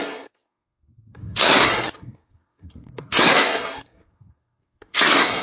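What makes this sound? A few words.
pistol-caliber carbine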